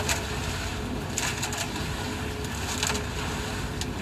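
Lightburn cement mixer running: a steady rumble with a faint hum, broken by irregular knocks and crunching as wet concrete tumbles in the turning drum.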